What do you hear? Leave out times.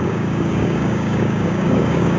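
ATV (quad bike) engine running as the machine wades through a river, growing steadily louder as it comes closer.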